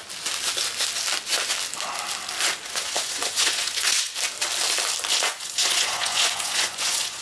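Clear plastic bubble wrap crinkling and crackling as it is unwrapped by hand from a small item, with two sharper crackles about four and five seconds in.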